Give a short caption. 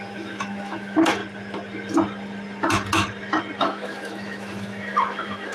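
Vertical slow juicer's motor running with a steady hum while pomegranate pieces are fed in, with irregular sharp clicks and cracks as the pieces drop into the hopper and are crushed.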